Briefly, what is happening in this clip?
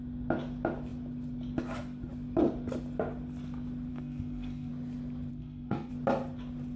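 Wooden spoon knocking and scraping against a metal pan as mashed potatoes are scraped out into a plastic mixing bowl: a handful of irregular taps, over a steady low hum.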